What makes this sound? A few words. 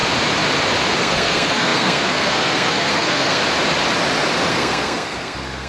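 waterfall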